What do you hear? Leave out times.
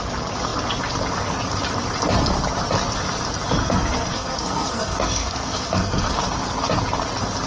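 Pot of egusi soup simmering, a steady low bubbling.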